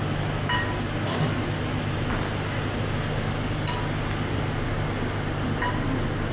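A metal ladle clinks four times against the rims of a cooking pot and a bowl as broth is ladled out, with short ringing taps over a steady low hum.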